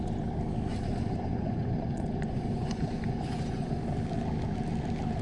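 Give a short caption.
Steady low hum of a boat motor running.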